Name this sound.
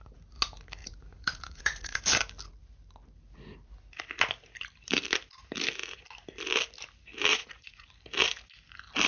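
sweet pepper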